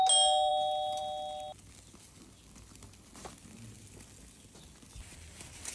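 Doorbell chime ringing ding-dong: two notes about half a second apart, the second lower, both ringing on and cutting off together about one and a half seconds in.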